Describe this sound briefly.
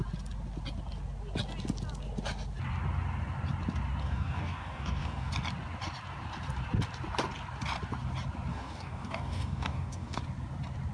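Pony's hoofbeats at canter on a sand arena, a steady run of muffled strikes with a few louder thumps, over a low rumble and indistinct voices.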